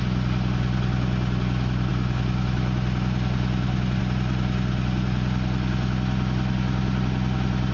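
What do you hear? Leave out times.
GE 25-ton diesel locomotive's engine running steadily while it moves along the track, heard close up from on board. It makes a constant low drone.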